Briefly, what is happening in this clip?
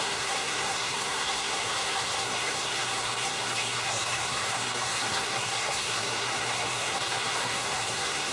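Garden water feature's water trickling steadily over rocks into a shallow pool, with a low steady hum underneath.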